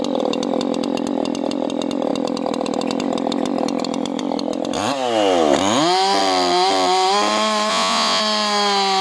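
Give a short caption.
Maruyama 5100S two-stroke chainsaw cutting through hardwood logs at high revs. The engine pitch sags under load as the chain bites and recovers several times.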